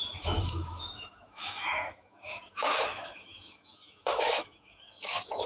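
Metal spoon scraping and clinking against a ceramic plate while scooping soft mashed potato filling, with several short, sharp clinks.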